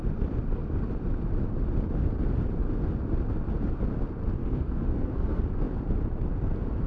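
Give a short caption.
Steady wind rush and road noise from a Kawasaki Versys 650 ridden at highway speed, with the parallel-twin engine under the wind.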